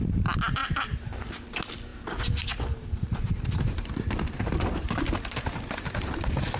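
Horse's hooves on the soft dirt of a round pen as it trots and lopes along the wall, a loose run of low thuds and scattered sharp clicks, with a short high-pitched call about half a second in.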